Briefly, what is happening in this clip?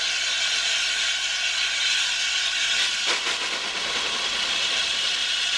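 Gresley A4 Pacific steam locomotive hissing steam steadily, with steam escaping around the cylinders and wheels.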